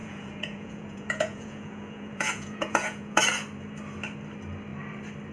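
A spoon clinking and scraping against a stainless-steel mixer-grinder jar as soaked barnyard millet is spooned into it, with a few sharp knocks scattered through, the loudest about three and a half seconds in.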